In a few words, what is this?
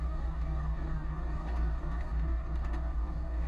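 airplane engine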